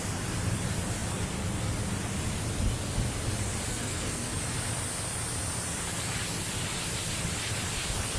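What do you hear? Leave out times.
CNC profile-cutting torch burning through steel plate.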